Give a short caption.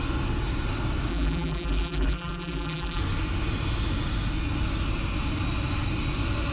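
Suction motor of a portable upholstery spot extractor running steadily with a high whine as it draws dirty water out of a cloth truck seat.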